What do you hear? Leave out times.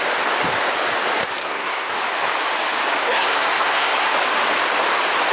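The East Lyn River rushing over rocks, heard as a steady hiss of running water, with a few faint footsteps crunching on a gravel path.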